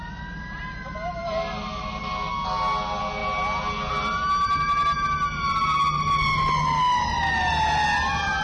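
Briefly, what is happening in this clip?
Several emergency-vehicle sirens wailing at once, their pitches rising and falling in slow overlapping sweeps.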